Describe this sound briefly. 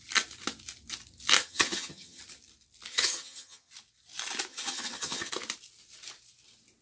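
Clear plastic wrap and tape being torn and peeled off a cardboard blade sleeve.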